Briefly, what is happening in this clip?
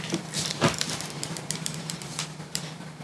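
Fingertips rubbing and pressing on a tablet's screen protector to push out trapped air bubbles: scattered light clicks and scrapes, over a steady low hum.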